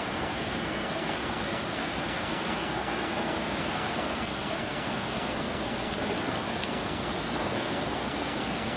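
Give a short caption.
Caterpillar 320DL excavator's diesel engine running steadily under the continuous din of a construction site.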